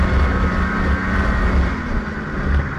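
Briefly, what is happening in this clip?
550 Voyageur snowmobile engine running along a trail, its pitch rising and falling with the throttle.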